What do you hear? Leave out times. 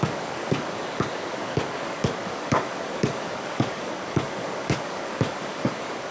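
An Adidas Tango 12 football being juggled.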